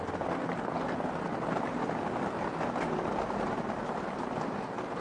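Small scattered taps and scrapes of hands working soil and sand around a succulent in a pot, over a steady outdoor background hiss.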